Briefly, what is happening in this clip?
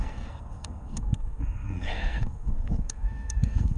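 Hand tools being worked onto an oil pressure sensor: irregular light metallic clicks and knocks from a socket, extension and ratchet, over rumbling handling noise on the microphone.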